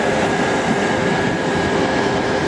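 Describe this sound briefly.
Diesel engines of cable-logging yarders and a log loader running steadily under load.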